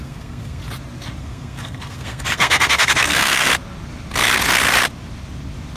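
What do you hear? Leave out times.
A coin ring made from a quarter rubbed against an abrasive sanding sponge.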